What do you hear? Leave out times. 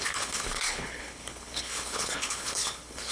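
Soft plastic hydration bladder being handled: crinkling plastic and scattered sharp clicks as it and its screw cap are worked in the hands.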